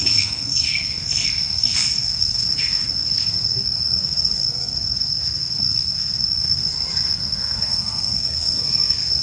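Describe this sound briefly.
Steady, high-pitched insect drone on one unbroken tone, over a low, even background rumble.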